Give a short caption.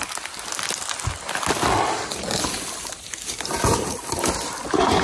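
Irregular rustling and crunching of dry forest-floor litter and dirt.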